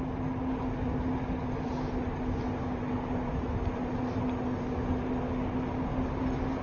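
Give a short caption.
An e-bike riding steadily on asphalt: wind rushing over the microphone and tyre noise, with a constant humming tone from the e-bike's electric motor.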